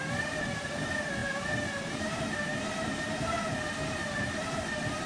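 Bicycle rollers spinning under a road bike's tyres: a steady whine over a low rumble, its pitch wavering slightly and creeping upward.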